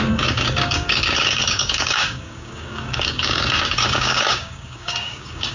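A deck of oracle cards being riffle-shuffled twice: each time a fluttering run of card edges builds up and ends in a sharp snap as the halves fall together, about two and four seconds in.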